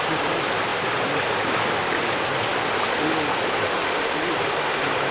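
Steady, even rush of a creek pouring over fallen logs.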